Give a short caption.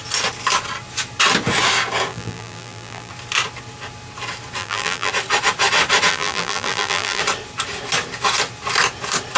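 A small hand tool rubbing and scraping at the edge of a foam model-airplane wing's wheel well, trimming it a hair so the retracted tire fits.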